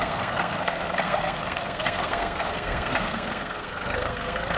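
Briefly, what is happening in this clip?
A John Deere utility tractor's diesel engine running steadily under load as it pulls a red rear-mounted potato digger through the field.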